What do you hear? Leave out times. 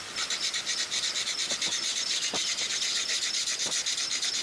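Gray colored pencil shading on paper.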